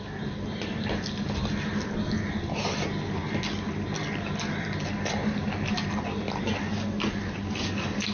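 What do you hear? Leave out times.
Fingers kneading wet rice and vegetable curry against a steel plate, a squelching, scraping sound with many small clicks on the metal, along with chewing of a mouthful.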